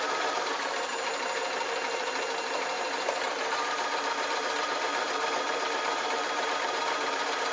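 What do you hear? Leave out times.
Singer domestic electric sewing machine running continuously, stitching a folded hem on jacket fabric along its overlocked edge.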